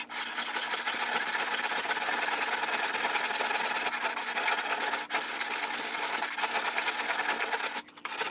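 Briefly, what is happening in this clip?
Hand file rasping across a steel blade in fast continuous strokes, filing a bevel toward the tip.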